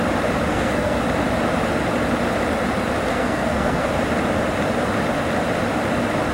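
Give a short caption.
Steady running noise heard inside a Mercedes-Benz O-500RSDD double-decker coach cruising at highway speed: engine and tyre drone carried through the cabin.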